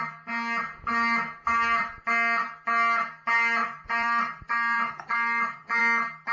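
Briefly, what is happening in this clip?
Fire alarm horns sounding in alarm after a manual pull station has been pulled.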